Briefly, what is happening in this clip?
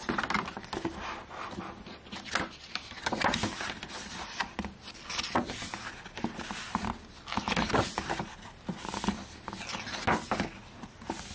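Pages of a printed art book being turned and handled by hand: paper rustling and flapping in short, irregular bursts, with soft swipes and taps as the pages are pressed flat.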